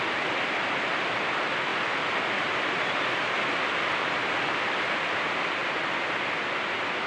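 Steady, unbroken hiss of rain falling.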